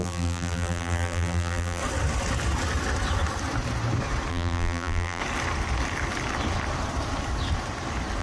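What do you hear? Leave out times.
1946 Shelby bicycle rolling along pavement, with wind buffeting the microphone as a steady low rumble and a few light clicks and rattles from the bike.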